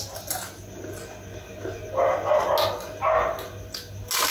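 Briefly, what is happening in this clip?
Crisp cracking crunches of a fried papad being bitten and chewed.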